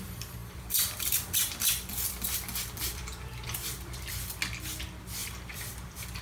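A run of short, sharp, hissy strokes, a dozen or so at irregular intervals and some in quick pairs, as a rubber-bladed squeegee and a trigger spray bottle are handled. A steady low hum runs underneath.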